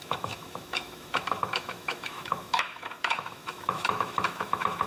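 Screwdriver turning screws into a chainsaw's carburetor and intake block: a run of small, quick clicks, coming faster and closer together in the last second or so.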